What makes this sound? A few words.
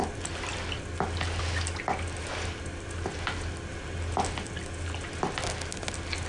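water drip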